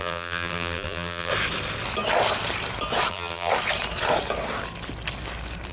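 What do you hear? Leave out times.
Chicken curry with potato chunks and tomatoes sizzling in a metal karahi.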